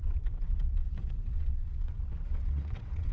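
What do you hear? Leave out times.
Wind noise on the camera microphone while riding, with a continuous fine crackle from studded bicycle tyres (Schwalbe Marathon Winter Plus) rolling over snow and ice.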